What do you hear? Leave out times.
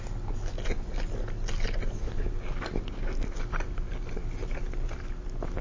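Close-up chewing of a mouthful of chow mein noodles, with many small, irregular wet clicks from the mouth.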